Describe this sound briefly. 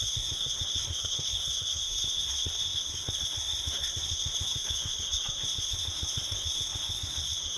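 Night insects chirring in a steady, high, unbroken drone, over low rustling of footsteps and gear as someone moves through the woods.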